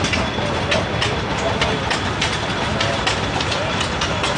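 Antique hit-and-miss engines running, sharp irregular clicks about two or three a second over a low hum.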